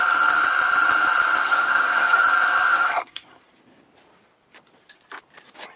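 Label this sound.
milling machine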